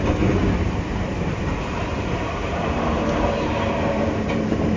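Enoden electric train running along its track, heard from inside the front car: a steady rumble of wheels and undercarriage, with a faint steady whine joining about halfway through.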